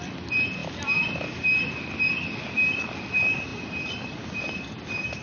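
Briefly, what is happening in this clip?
Freight train passing.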